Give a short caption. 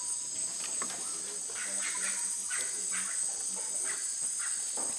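Tropical forest insects.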